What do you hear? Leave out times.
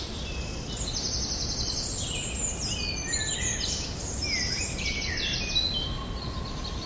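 Several small songbirds singing and calling, with many short chirps and some fast high trills overlapping throughout, over a steady low background rumble.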